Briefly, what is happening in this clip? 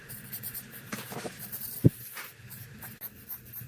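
Pen scratching and tapping on a paper notepad while drawing.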